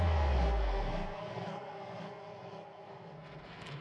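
Ambient section of a drumfunk track with no drums: a deep sub-bass note, sliding slightly downward, fades out in the first second or so, leaving a dark atmospheric pad that swells again near the end.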